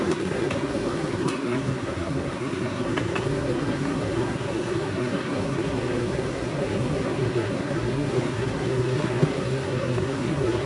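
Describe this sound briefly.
Steady roar of a high-pressure gas wok burner, with a metal spatula clacking against the wok a few times as noodles are stir-fried.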